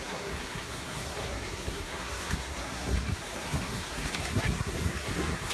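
Wind buffeting the microphone in irregular gusts, with faint voices and a few brief sharp clicks.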